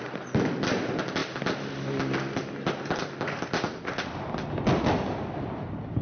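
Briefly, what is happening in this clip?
Firecrackers going off in quick succession.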